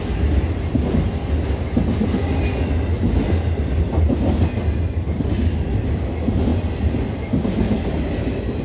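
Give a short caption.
Railroad cars rolling steadily past, with a continuous low rumble and the clickety-clack and scattered sharp clicks of steel wheels over the rails.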